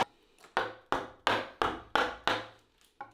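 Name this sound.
mallet and chisel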